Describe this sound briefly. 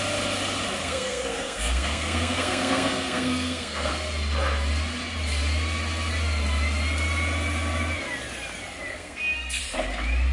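Heavy diesel earthmoving machine's engine working under load, revving up and down repeatedly.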